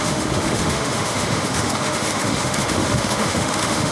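Motor vehicle engine running steadily with road and wind noise, from a vehicle pacing the racing bullock carts.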